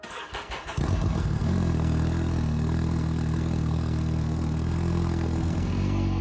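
A vehicle engine cranking briefly and catching about a second in, then running steadily.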